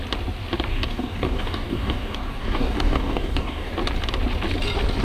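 Mountain bike riding over a dirt forest trail, heard from an onboard camera: irregular clicks and rattles of the bike and camera mount over the rough ground, with a low rumble of wind on the microphone.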